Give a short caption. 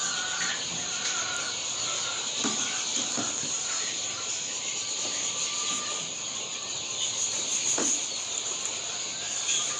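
Steady high-pitched insect chirring, with a few sharp clicks of eggs and egg trays being handled.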